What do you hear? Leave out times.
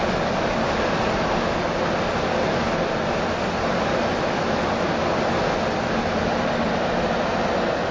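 Heavy excavator diesel engines running steadily under load while digging and loading soil.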